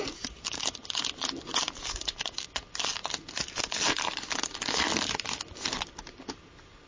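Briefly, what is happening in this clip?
A 2020 Panini Prizm trading-card pack being torn open.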